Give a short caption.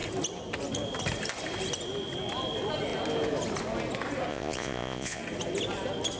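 Fencers' footwork on the piste during a foil bout: quick stamps, thumps and sharp clicks over steady chatter in a large hall.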